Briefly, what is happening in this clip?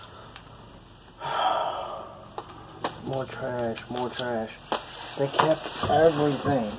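Gloved hands handling a bunch of plastic cards.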